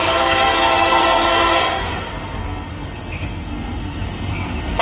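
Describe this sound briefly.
CSX SD70 freight locomotive's air horn sounding several notes at once.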